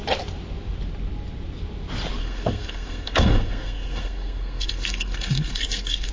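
Steady low rumble of the Mercedes E500's V8 idling, heard from the cabin, with faint clicks and rustles and one loud thump about three and a half seconds in.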